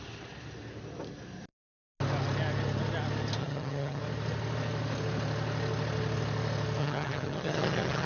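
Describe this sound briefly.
A John Deere tractor's diesel engine running steadily while it drives along a road, heard from the driver's seat as a loud, even drone.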